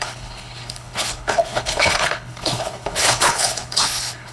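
Cardboard packaging rustling and scraping as an AIO liquid cooler and its braided tubes are handled in the box, with scattered light knocks and a sharp click about four seconds in.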